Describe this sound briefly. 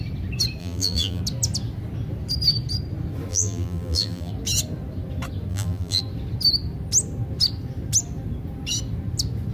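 Male purple-throated sunbird (kolibri ninja) singing.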